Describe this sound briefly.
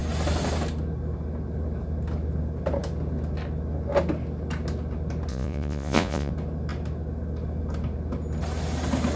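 Scattered clicks, knocks and rattles of the plastic housing and parts of a dehumidifier being handled and pried apart, with a few short scraping bursts, over a steady low hum.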